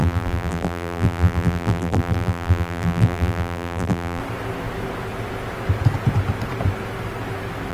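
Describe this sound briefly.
Typing on a computer keyboard in irregular runs of keystrokes with short pauses, over a steady low hum.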